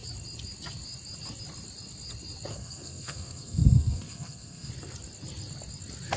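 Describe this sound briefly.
Crickets chirring in a steady, high-pitched, finely pulsing chorus.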